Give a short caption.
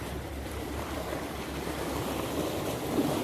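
Sea water washing against the shore in a steady, gently swelling rush, with wind rumbling on the microphone.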